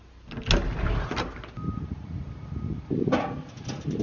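A black metal curbside mailbox being opened, with a few knocks and clicks of its metal door over a low outdoor rumble.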